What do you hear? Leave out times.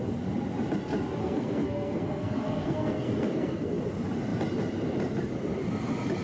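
281-series Haruka limited express electric train pulling out of the station: its motor whine rises as it speeds up.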